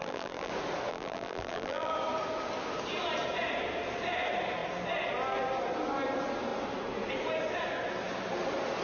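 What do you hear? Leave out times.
Water polo game in an echoing indoor pool hall: players' voices calling out throughout.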